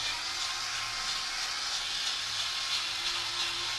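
Small battery-powered DC gear motor spinning a plastic robot wheel, giving a steady, faint whirring hiss with a thin whine in it.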